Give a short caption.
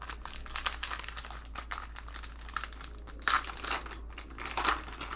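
Foil wrapper of a Topps 2019 Series 1 baseball card pack crinkling as it is torn open at the seal and peeled back from the cards.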